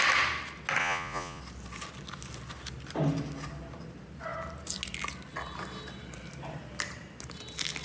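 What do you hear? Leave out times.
Slime being squeezed out of plastic tubs and plopped into a bowl of mixed slime: irregular squelches, crackles and the crinkle of handled plastic tubs.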